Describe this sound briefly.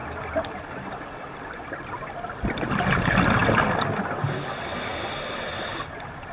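Scuba diver breathing through a regulator underwater.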